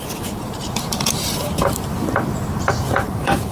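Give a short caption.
Irregular light clicks and ticks of a hand screwdriver turning a bolt into a rivnut in a van's pillar, through a carpet-covered wooden block.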